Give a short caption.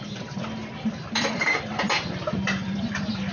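Dishes and cups clinking and clattering as they are washed and set into a plastic dish rack.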